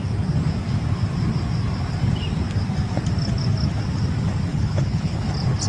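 Insects trilling steadily at a high, even pitch over a low rumble, with a few faint short chirps.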